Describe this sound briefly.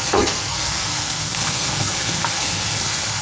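Grated carrot and chopped onion sizzling quietly in vegetable oil in a frying pan, with a wooden spatula scraping and knocking against the pan now and then as they are stirred.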